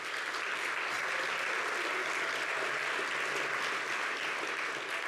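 Audience applauding, swelling at the start and dying away near the end.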